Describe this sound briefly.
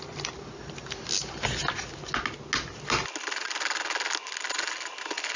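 A few sharp clicks of hand and tool on the plastic fuel supply module housing.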